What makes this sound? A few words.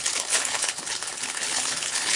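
plastic bag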